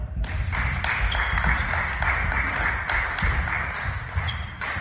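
Table tennis balls clicking off bats and tables, with several sharp ticks and small ringing pings scattered through, over a steady hissing noise that starts about half a second in and stops near the end.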